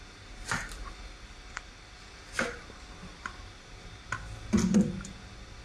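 Sharp kitchen knife cutting through Thai eggplant and striking a plastic cutting board: separate crisp cuts roughly one a second, with a heavier knock about five seconds in.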